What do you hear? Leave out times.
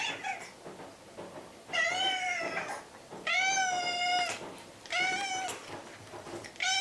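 Orange-and-white domestic cat meowing insistently, over and over: a dozen or more drawn-out calls that rise and fall in pitch, with short pauses between them.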